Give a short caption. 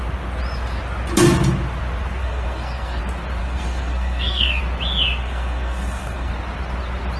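Wild songbirds chirping now and then in short calls, over a steady low outdoor rumble. Two sharp knocks.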